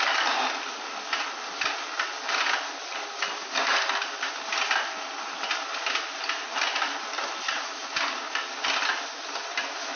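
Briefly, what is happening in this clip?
Battery-driven Let's Go Fishin' toy game running: its small motor turns the plastic pond, with a steady, dense clicking and rattling of gears and plastic fish that goes on without a break.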